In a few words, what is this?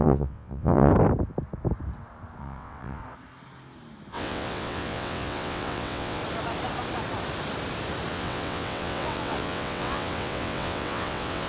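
waterfall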